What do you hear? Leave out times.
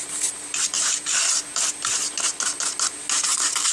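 Paintbrush scrubbing a watered-down acrylic wash across heavy watercolor paper.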